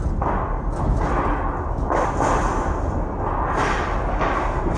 Sound effects > Objects / House appliances
Đưa Miến Tôn Lên Nắp Nhà - Thin Metal On House Roof
Sound from move long metal tôn put on house roof. Record use iPhone 7 Plus smart phone. 2025.12.30 16:53